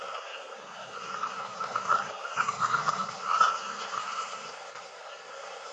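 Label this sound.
propane torch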